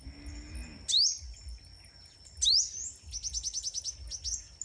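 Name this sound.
bird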